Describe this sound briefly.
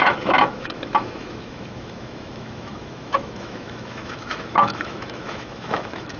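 Sparse small clicks and taps from pet hamsters moving about and eating in their wire-and-plastic cage.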